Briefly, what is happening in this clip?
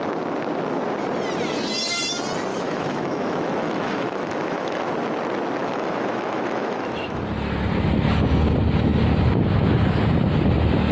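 Wind rushing over the microphone and road noise from a moving motorcycle, steady for most of the time.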